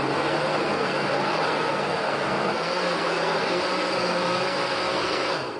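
Countertop blender motor running steadily, pureeing chunks of tomato, cucumber and red onion into a smooth liquid soup. The motor stops shortly before the end.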